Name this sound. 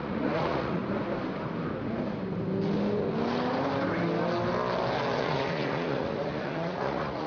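race car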